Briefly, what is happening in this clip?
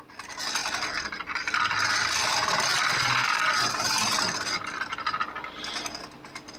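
Home-built CNC lathe's stepper-driven carriage and cross slide traversing a test contour with an empty chuck, a fast rattling mechanical noise.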